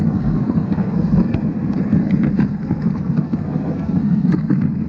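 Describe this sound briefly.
Battery-electric 7¼-inch gauge locomotive running along its track: a steady low drone from the motor drive and the steel wheels rolling on the rails, with scattered sharp clicks over it.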